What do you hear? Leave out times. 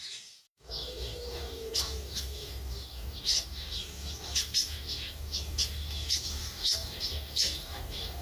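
Small birds chirping and twittering in quick, dense calls.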